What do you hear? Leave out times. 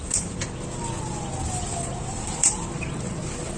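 Scissors snipping lemon basil stems.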